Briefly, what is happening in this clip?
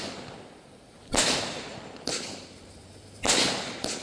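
A repeating aerial firework fires shot after shot into the sky.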